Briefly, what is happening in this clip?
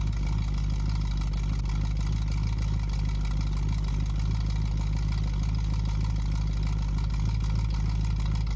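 1965 Ford Mustang's 289 V8 idling steadily through its new dual exhaust.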